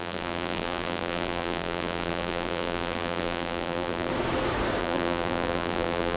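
Rushing water of a mountain creek: a steady hiss that grows a little louder about half a second in.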